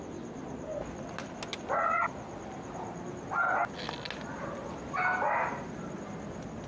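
An animal calling three times, each call short and about a second and a half apart, with a few small sharp clicks in between.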